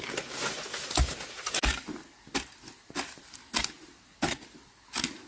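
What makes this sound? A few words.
handling noise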